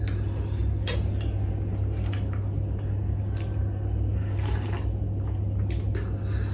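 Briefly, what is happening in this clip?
Spoons clicking and scraping against ceramic bowls and a plate as someone eats, in scattered short knocks, over a steady low hum.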